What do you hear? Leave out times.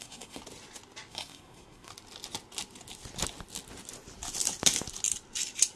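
Cardboard shipping carton being opened by hand.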